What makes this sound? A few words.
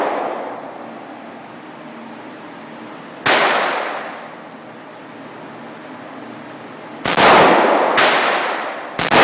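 rifle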